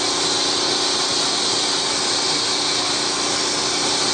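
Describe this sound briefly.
A loud, steady mechanical drone.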